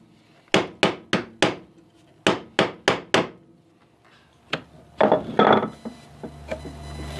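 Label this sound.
hammering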